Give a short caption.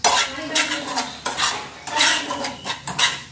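Metal spoon scraping and clinking against a frying pan as dry flour is stirred and roasted, in a run of short, uneven strokes with a few louder knocks along the way.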